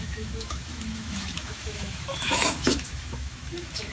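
Low steady room hum with faint soft rustling of hands on the head and hair, and a brief rustle or breath about two and a half seconds in.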